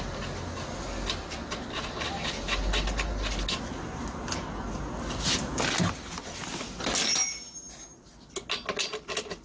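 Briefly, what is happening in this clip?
Hands working on a butane gas brush cutter's engine.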